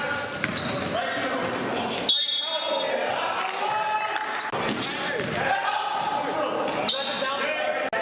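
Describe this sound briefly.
Live basketball game in an echoing gymnasium: a basketball bouncing on the hardwood floor under constant voices of players and spectators.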